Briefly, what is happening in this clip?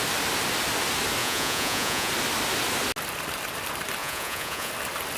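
Steady rush of running water. It changes abruptly in level and tone a few times.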